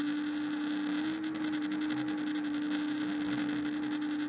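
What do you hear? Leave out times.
Engine of a heavy machine running steadily at high speed, holding one pitch with small brief rises and a couple of short dips under load.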